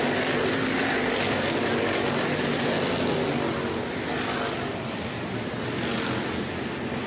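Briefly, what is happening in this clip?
Dirt track race cars running laps, their engines swelling and fading as they come past again and again.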